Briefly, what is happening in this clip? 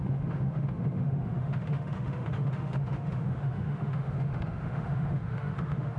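Miniature steam locomotive running along its track, a steady loud rumble with fine ticking, heard from right behind the engine.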